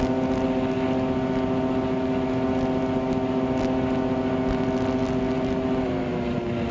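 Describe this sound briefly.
Twin electric motors and propellers of a TwinStar RC plane, heard from the onboard camera, running with a steady hum.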